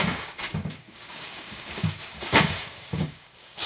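A thin plastic shopping bag rustling and crinkling as it is lifted and handled, with about half a dozen sharper crackles.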